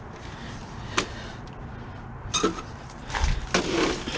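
Handling noise from a white plastic tower appliance being turned over in gloved hands. There is a sharp plastic click about a second in, then a longer spell of knocking and rubbing near the end.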